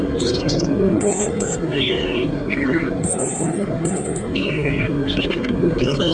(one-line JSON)
{"title": "Feock, Cornwall, UK - Robin Singing In Trelissick Gardens", "date": "2013-03-04 11:33:00", "description": "A robin came and sat and sang about two feet away from us while we were gathering sounds in Trelissick Garden. It's hard to believe that all of these sounds and pitches come from one tiny bird!", "latitude": "50.22", "longitude": "-5.03", "altitude": "45", "timezone": "Europe/London"}